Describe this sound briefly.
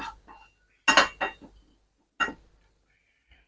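Metal cookware and utensils clinking and clattering on the stove.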